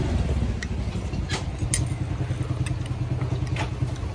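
A motor vehicle engine running close by, a low steady hum that is loudest at first and fades toward the end. Over it come a few sharp clinks of a metal spoon against a glass mug.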